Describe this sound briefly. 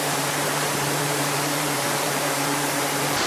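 Aircraft noise on a carrier flight deck in three cuts. First a steady hum with several held tones.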